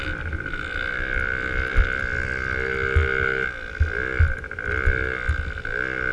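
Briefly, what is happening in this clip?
Small dirt bike engine running along a dirt motocross track, its pitch rising and falling over and over as the throttle is opened and eased off.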